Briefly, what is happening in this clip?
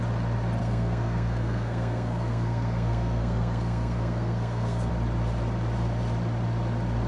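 Window air conditioner running with a steady low hum and drone.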